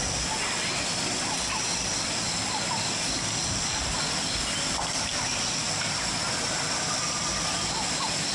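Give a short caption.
Forest ambience.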